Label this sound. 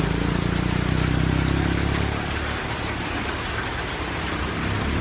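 engine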